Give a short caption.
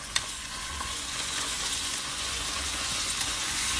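Shallots and garlic sizzling gently in oil in a frying pan.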